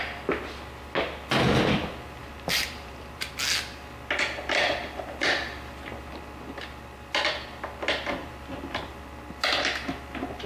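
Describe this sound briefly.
Ratchet wrench clicking and a steel socket clinking as the bearing end plate bolts on a manual transmission case are run down, in irregular bursts of short ticks and knocks.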